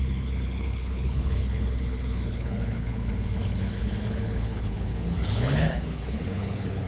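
Ferrari F50's V12 engine running at low speed as the car rolls past, with a short rising rev about five seconds in.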